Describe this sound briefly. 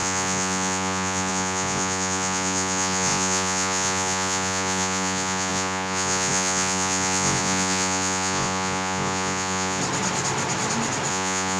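Pink crayon rubbing back and forth on paper, shading in a drawing with steady scratchy strokes and a few faint taps.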